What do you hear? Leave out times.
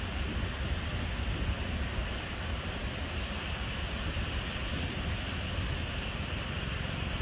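Loud, steady rush of water pouring over the American Falls at Niagara Falls, with wind rumbling on the microphone.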